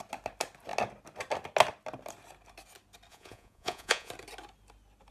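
A thin plastic soda bottle crackling and crinkling in the hands while a hole is poked through it: irregular clicks and crackles, louder in two clusters and quieter near the end.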